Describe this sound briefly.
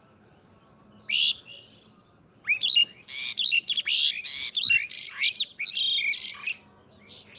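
Pied myna (Asian pied starling) singing in bouts of quick, varied whistles and chattering notes.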